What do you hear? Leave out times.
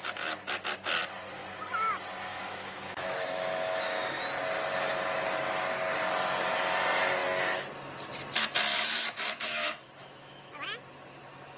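Hitachi cordless drill working into wood. It is run in short trigger bursts.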